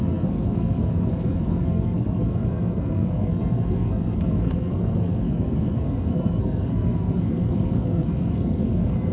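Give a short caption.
Steady cabin rumble inside a Boeing 737-800 on approach: the engines and the air rushing past the fuselage make a loud, even, low-pitched roar with faint steady hums.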